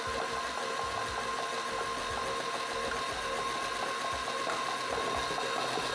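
Electric stand mixer running, its motor giving a steady whine with a fast, regular ticking from the beater turning through stiff cookie dough as flour is added.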